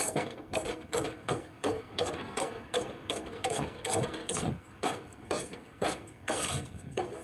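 A metal utensil scraping and stirring dry roasted mustard oil cake in a pan, in repeated scraping strokes about three a second, working the spices evenly through the grains.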